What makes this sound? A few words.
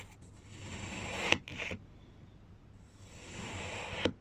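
kinetic sand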